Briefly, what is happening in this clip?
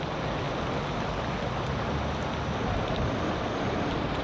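Crawdad boil bubbling hard in a pan on a portable gas camp-stove burner: a steady, even bubbling and rushing noise.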